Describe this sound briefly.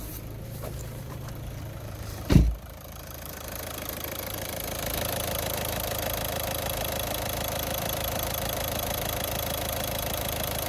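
VW Golf 6's 1.6 TDI four-cylinder common-rail diesel (CAY) idling steadily.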